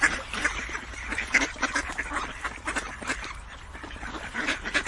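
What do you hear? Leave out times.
A flock of ducks quacking continuously, many short calls overlapping into a dense, unbroken chatter.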